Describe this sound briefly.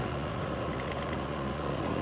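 Motorbike engine running steadily while riding along a road at low speed, a low even hum.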